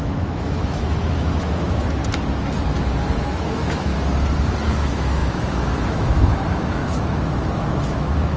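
Steady outdoor ambient noise, mostly a low rumble with a faint hiss, with a few faint clicks and a low thump about six seconds in.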